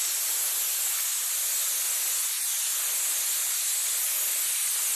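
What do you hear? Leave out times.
Abrasive waterjet cutting machine's high-pressure jet cutting through a rubber tyre: a loud steady hiss with water churning in the catch tank.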